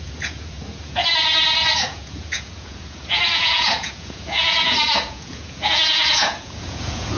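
Two-day-old Nigerian Dwarf goat kid bleating four times, short high-pitched calls a little over a second apart.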